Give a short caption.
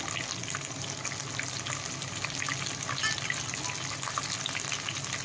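Sliced ivy gourd, onion and green chillies sizzling steadily in hot oil in a wok, stirred with a wooden spatula that clicks against the pan a few times.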